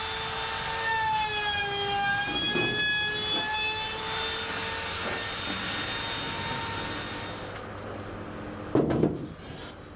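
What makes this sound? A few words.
jigsaw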